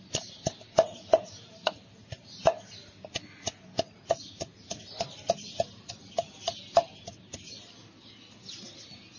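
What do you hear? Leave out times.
Wooden pestle pounding garlic cloves in a wooden mortar.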